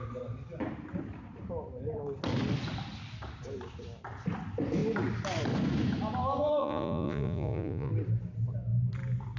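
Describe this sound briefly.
Table tennis rallies: the ball clicking back and forth off paddles and table in quick runs of hits, with short pauses between points, in a large echoing hall.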